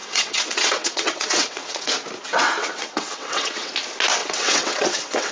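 A key scraping and slicing through packing tape on a cardboard box, and a box flap being pulled open: irregular scratchy rasps and rustles, with two sharp clicks about one and a half and three and a half seconds in.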